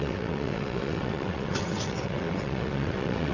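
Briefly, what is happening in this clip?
A steady low hum throughout, with a few light clicks and knocks as bagel halves are put into a pop-up toaster.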